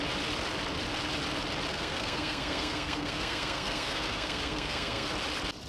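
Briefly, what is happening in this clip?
Heavy rain pelting a moving vehicle, heard from inside it, with a steady low hum beneath.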